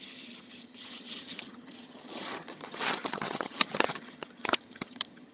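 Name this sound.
plastic toys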